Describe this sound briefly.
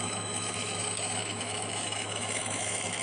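Jewellery pipe-forming and soldering machine running as its rollers and argon-shielded welding torch work a metal strip into tube.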